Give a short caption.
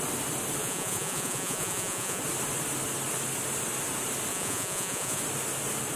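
Steady hissing din of match-splint processing machinery running, with no rhythm or single impacts.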